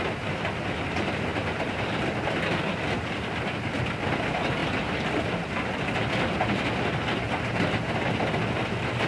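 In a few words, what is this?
rain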